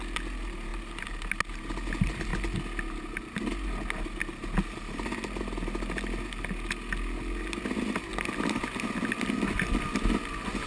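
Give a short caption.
Yamaha dirt bike engine under race load, revving up and down as the rider works the throttle through a muddy woods trail. Scattered sharp knocks and clatter from the bike over rough ground.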